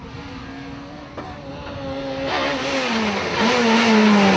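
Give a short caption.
Rally cars at racing speed, a Renault Clio S1600 among them: engines revving high, with the pitch dropping as they brake and downshift for corners and climbing again as they accelerate hard through the gears.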